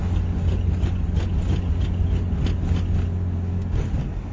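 Motor vehicle running with a steady low drone, with scattered short clicks and rattles over it.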